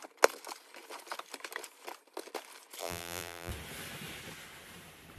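Packing tape on a cardboard box being slit with a craft knife and torn, in a run of sharp clicks and rips. From about three seconds in, the brown paper bags packed inside crinkle in a steady rustle.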